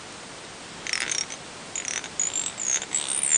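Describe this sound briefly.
Fly-tying thread pulled tight from the bobbin in turns over a pinched bunch of bronze mallard wing fibres.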